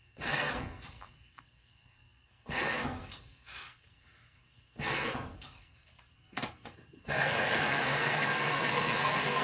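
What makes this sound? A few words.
washing machine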